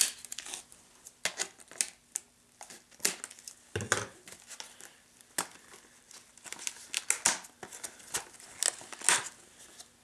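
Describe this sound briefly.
A stiff clear plastic clamshell blister pack being cut open with scissors and pulled apart by hand: irregular sharp snips, cracks and crinkles of the plastic, with short pauses between them.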